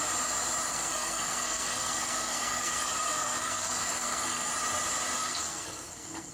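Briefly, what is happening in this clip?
1800-watt electric heat gun running on its low setting: a steady fan whine with a rush of air, heating the glass top of an induction stove to soften its adhesive.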